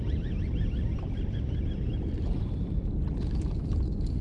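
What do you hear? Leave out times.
Wind buffeting the microphone with a steady low rumble, over the faint whir of a baitcasting reel being cranked during a topwater retrieve.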